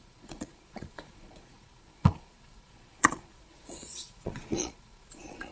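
A few sharp computer mouse clicks in a quiet room, the two loudest about two and three seconds in, followed by a faint rustling noise.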